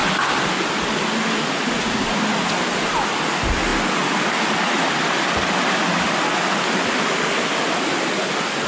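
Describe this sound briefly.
Shallow rocky river rushing over stones, a steady even rush of water.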